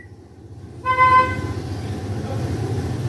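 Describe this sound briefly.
Chestnut-capped thrush (anis kembang) singing loud, short phrases of sweeping whistled notes, in two bursts.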